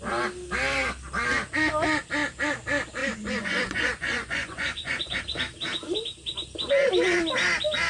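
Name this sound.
poultry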